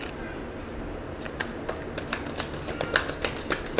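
A deck of tarot cards being shuffled by hand: a quick run of sharp card snaps and slaps, about five a second, starting about one and a half seconds in.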